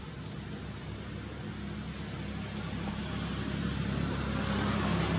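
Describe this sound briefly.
Motor vehicle engine running steadily.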